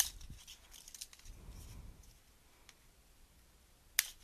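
Scissors snipping the small plastic ties that fasten a piece of cloth to a cardboard toy package. There is a sharp snip just after the start and another near the end, with a few small clicks and low bumps from handling the card in between.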